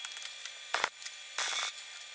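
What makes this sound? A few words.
welder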